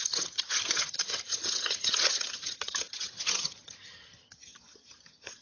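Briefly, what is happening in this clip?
Foil wrapper of a 2018 Panini Unparalleled football card pack being torn open and crinkled by hand.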